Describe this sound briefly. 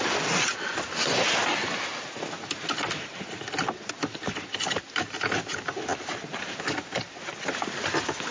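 Irregular plastic clicks and knocks with some rustling, from the cabin air filter cover behind a 2020 Ram 1500's glove box being snapped back into place.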